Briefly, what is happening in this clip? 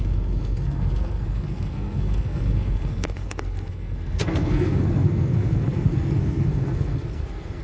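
Heavy rain on a moving car, heard from inside the cabin. A steady low rumble from the car driving through standing water runs under the rain on the roof and windshield.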